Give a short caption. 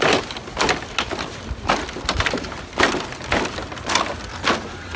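Footsteps on a rickety woven bamboo footbridge.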